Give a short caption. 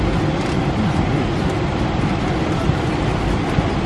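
Steady airliner cabin noise, an even rushing hum of air and machinery.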